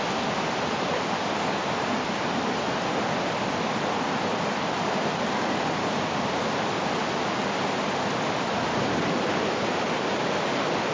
Soundscapes > Nature
Trees blowing in the wind
Recorded with TASCAM DR100mk2 +rode stereo mic.
blowing, breeze, gust, windy